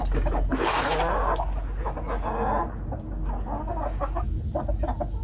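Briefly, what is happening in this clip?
Chickens clucking.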